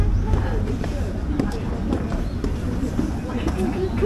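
The deep boom of a large shrine taiko drum, struck just before, dies away over the first second. Background chatter of many people talking runs under it.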